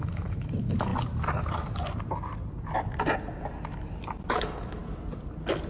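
A young hippopotamus chewing a mouthful of strawberry jelly: wet smacks and clicks of its lips and jaws at irregular intervals.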